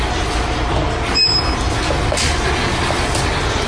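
Shop background ambience: a low steady rumble, with a few faint clicks and short faint high tones about one and a half seconds in and again near the end.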